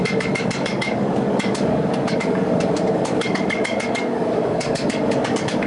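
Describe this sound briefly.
Hammer striking red-hot steel on an anvil in quick runs of blows with short pauses between, over a steady background rush.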